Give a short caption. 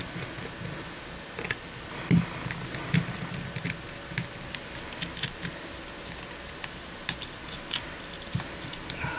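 Hand tools and a hair straightener's plastic plate holder clicking, tapping and scraping as the holder is prised apart with a screwdriver on a workbench mat. Scattered sharp clicks throughout.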